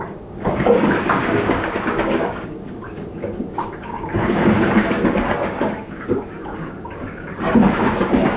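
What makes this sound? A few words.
bird bathing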